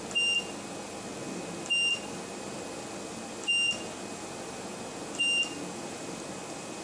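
Grandway FHM2A02 optical multimeter beeping at key presses: four short, high beeps, one about every 1.7 seconds. Each marks a press of the power meter's wavelength-selection key as it steps through the measurement wavelengths.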